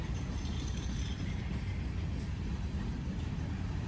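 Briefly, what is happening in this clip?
Cars of a long mixed freight train rolling past at close range: a loud, steady rumble of steel wheels on the rails.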